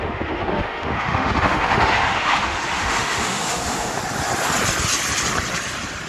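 British Airways twin-engine jet airliner passing low overhead on final approach with its gear down, the jet engine noise building to its loudest about one and a half seconds in and then slowly fading. Wind buffets the microphone underneath.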